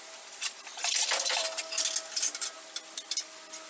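Light metallic clinks, taps and scrapes of steel parts being handled and fitted by hand on a car chassis, with a bunch of sharp clicks about a second in.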